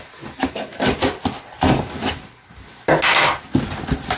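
Cardboard shipping box being handled and opened: scattered knocks and scrapes, with a longer, louder rasp about three seconds in.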